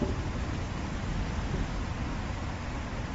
Kærengen, Taastrup, Denmark - Summer rain and thunder
Heavy rain and distant thunder. Dropping water makes some drum sounds
Pluie d’été et tonerre lointain. Des gouttes de pluis genèrent un bruit de percussion
3 August 2017, ~17:00